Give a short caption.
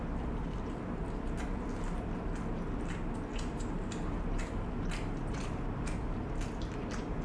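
Close-up eating mouth sounds, chewing and sipping a drink from a glass: many irregular sharp wet clicks and smacks over a steady low hum.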